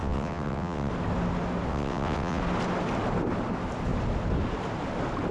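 Rushing whitewater around an inflatable packraft, with splashes from paddle strokes and wind buffeting the microphone.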